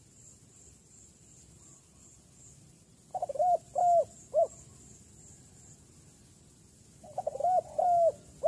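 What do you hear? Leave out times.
Spotted dove cooing.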